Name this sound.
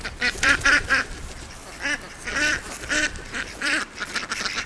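duck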